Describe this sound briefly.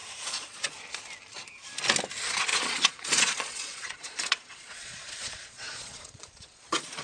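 Hands splashing and squelching in shallow muddy water inside an old metal computer case while picking out fish.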